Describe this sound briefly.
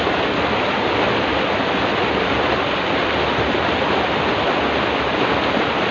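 Water rushing steadily in a small ditch, churning past a concrete edge: an even, unbroken rushing sound.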